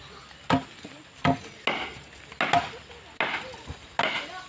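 A blade chopping pieces of palang plant on a wooden block: about eight sharp chops, unevenly spaced, roughly every half second.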